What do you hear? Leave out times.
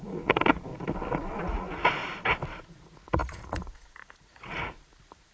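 Raw underwater audio from a freediving line: irregular knocks, bumps and rumbling water noise.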